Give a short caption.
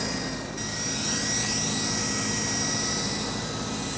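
Silverlit toy radio-controlled helicopter in flight: the small electric motor's whine and the rotor's whir, a wavering high tone that swells and fades as the helicopter moves about.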